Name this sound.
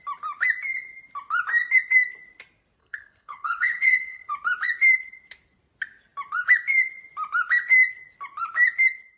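cockatiel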